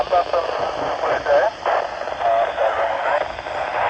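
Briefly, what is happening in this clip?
AO-91 FM satellite downlink heard through a Yaesu FT-470 handheld's speaker: radio hiss with fragments of stations' voices, breaking up and fluttering as the signal fades in and out.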